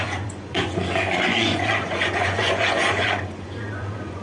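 A metal spoon stirring a thin yeast-and-water mixture in a plastic bowl, scraping against the bowl in a run of rhythmic strokes, with one sharp tap of the spoon on the bowl just under a second in. The stirring stops about three and a half seconds in.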